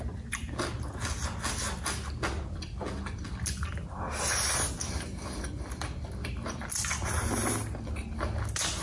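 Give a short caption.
Close-up mouth sounds of eating: wet chewing and crunching of raw vegetables and salad, with a run of short sharp crunches throughout. Later, glass noodles are slurped up from chopsticks in a few brief noisy bursts.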